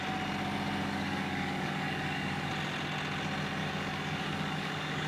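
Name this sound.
tractor engine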